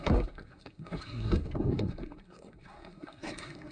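A sharp knock about a third of a second in, then scattered knocks and handling sounds on a jet ski drifting at sea, with water lapping against the hull.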